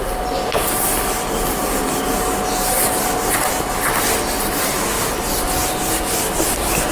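Cloth rubbing across a whiteboard as it is wiped clean in repeated strokes, with a few sharp clicks along the way.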